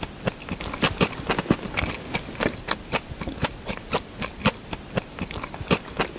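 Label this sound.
chewing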